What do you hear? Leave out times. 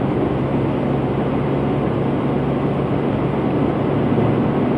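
Steady engine and tyre noise of a vehicle driving through a road tunnel, heard from inside the cabin.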